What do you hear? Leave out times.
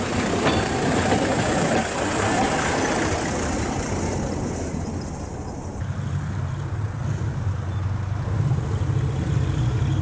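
Wmd motor draisine approaching on narrow-gauge track, its engine and wheels growing steadily louder, with sharp clicks of the wheels over rail joints and a high hiss from the rails as it comes close.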